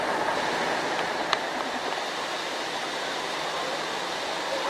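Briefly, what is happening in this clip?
Hydraulic excavator working at a distance: a steady mechanical rumble and hiss.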